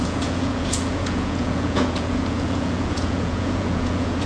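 Steady low mechanical hum, like a refrigeration or ventilation unit, with a few light clicks and taps scattered over it.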